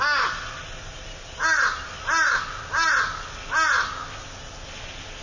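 A crow cawing: one caw, then after a pause of about a second a run of four caws at an even pace, stopping about four seconds in.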